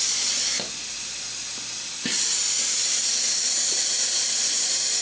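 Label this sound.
dental suction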